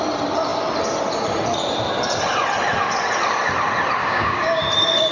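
Basketball game sounds in a large echoing sports hall: a ball bouncing on the hardwood floor, sneakers squeaking and players' voices. A steady high tone starts about five seconds in.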